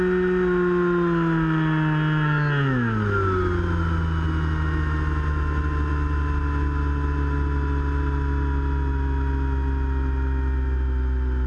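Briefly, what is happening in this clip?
Electric motor and propeller of a Finwing Penguin RC plane, heard from its onboard camera over wind rush.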